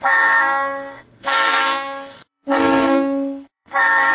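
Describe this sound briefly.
Digitally sampled Leslie RS-3L three-chime diesel locomotive horn played back by ESU LokSound DCC sound decoders through the speakers of HO-scale model locomotives and a PC sound card.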